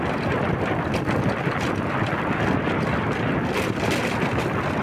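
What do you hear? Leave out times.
Steady rushing wind noise on the microphone, as when filming while travelling along a road, with no pause or change.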